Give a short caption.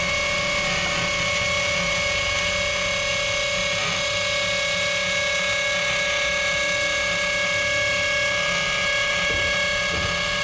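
Milwaukee M18 FUEL hammer drill in hammer-drill mode, a masonry bit boring into a concrete wall.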